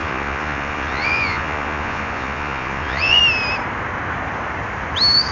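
Sheepdog handler's whistle commands to a working Border Collie: a short note that rises and levels off about a second in, a longer rising note at about three seconds, then a higher, held note starting near the end.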